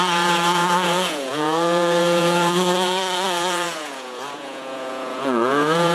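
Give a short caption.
Small two-stroke petrol engine of a 1/5-scale HPI Baja 5SC radio-controlled car revving hard and dropping back again and again as it is driven. Each throttle burst climbs quickly to a steady high pitch and falls away when the throttle is released.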